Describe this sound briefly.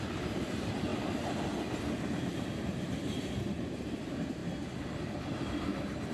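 A long string of coal hopper cars rolling past at steady speed: a continuous rumble of steel wheels on rail with wheel clatter.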